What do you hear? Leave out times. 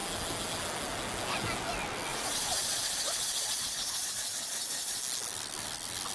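Small sea waves breaking and washing on the shore, with wind rumbling on the microphone.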